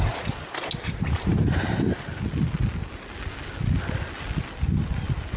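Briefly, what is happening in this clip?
Footsteps of rubber boots walking over wet, muddy clay ground.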